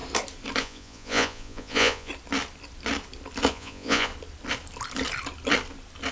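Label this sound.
chewing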